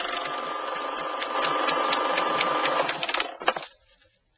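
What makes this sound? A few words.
machine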